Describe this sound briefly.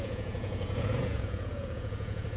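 2009 Suzuki DL650 V-Strom's V-twin engine running.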